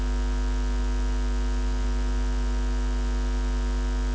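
Steady electrical mains hum with its overtones, over a faint hiss: the background noise of the recording setup, with no other sound.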